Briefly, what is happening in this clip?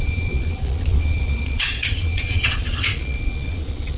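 Plastic toy vehicles and parts being handled: irregular clicks, taps and knocks of hard plastic, over a low handling rumble. A faint high tone pulses evenly in the background.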